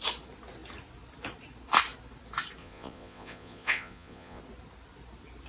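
Close-miked wet mouth sounds of eating by hand: a few sharp lip smacks and clicks between quieter chewing, the loudest about two seconds in.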